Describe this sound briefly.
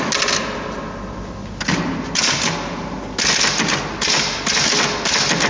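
Typewriter keys clacking in short, irregular runs of quick strikes.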